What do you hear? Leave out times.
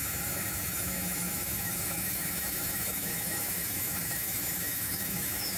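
7mm-scale (O gauge) model goods wagons and a model steam locomotive running along the track, a steady mechanical rattle and whir with a hiss.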